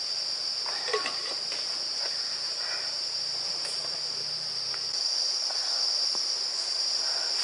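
Insects trilling steadily at one high pitch, with scattered faint light knocks and rustles.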